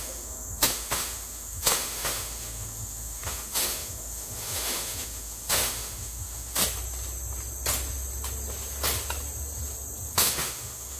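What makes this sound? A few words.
machete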